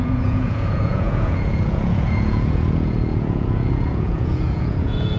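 Busy street traffic heard from a moving cycle rickshaw: a steady mix of auto-rickshaw and motorbike engines and road rumble, with brief high ringing tones near the end.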